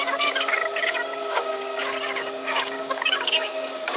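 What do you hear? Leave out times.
Fast-forwarded sound of the top cover being set back onto a packaged AC unit: squeaky, chattering scrapes and clatter of the metal panel being handled, over a steady hum.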